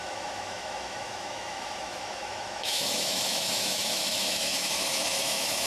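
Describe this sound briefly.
A fan runs steadily, likely the fume extractor.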